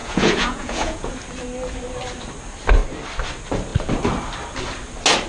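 A single sharp knock about two and a half seconds in, the loudest sound, and a short hissing scrape near the end, over faint voices.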